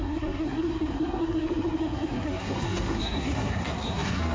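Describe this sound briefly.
Level crossing barriers rising.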